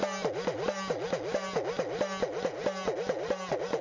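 Udukkai, the small laced hourglass drum of Tamil folk worship, played fast with the hand at about four strokes a second, its pitch dipping and rising again with each stroke as the lacing is squeezed, giving a wavering, talking drone.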